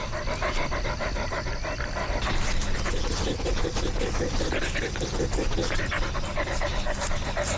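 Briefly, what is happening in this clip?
A dog panting in quick, repeated breaths.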